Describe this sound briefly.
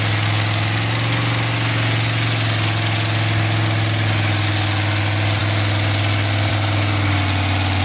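Tractor engine running steadily with a loud, low drone.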